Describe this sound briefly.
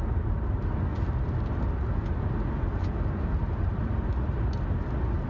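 Steady low rumble of a car driving down the road, heard inside its cabin, with a few faint ticks.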